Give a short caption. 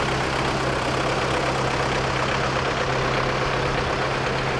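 A column of farm tractors driving slowly past, their diesel engines running steadily.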